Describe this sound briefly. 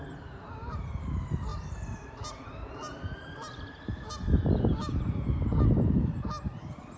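Distant emergency-vehicle siren wailing.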